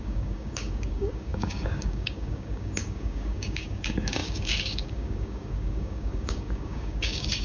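Plastic stick-building toy rods clicking as they are snapped together by hand: a few sharp clicks, about 0.5, 2.5 and 6.2 seconds in, with smaller ticks and soft rustling of the plastic pieces in between.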